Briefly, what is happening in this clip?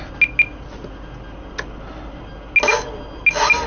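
Small electric motors in a ParkZone S.E.5a RC plane whirring in a series of short bursts as the controls are worked from the transmitter. Each burst carries a high steady whine and a pitch that falls away as it stops.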